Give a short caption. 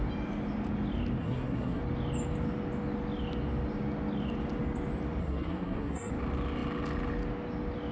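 Birds calling outdoors.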